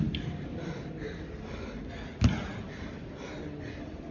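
Two dull thuds, about two and a half seconds apart, as a dumbbell touches down on the rubber gym floor at the bottom of each single-arm dumbbell snatch. Hard, heavy breathing runs between them.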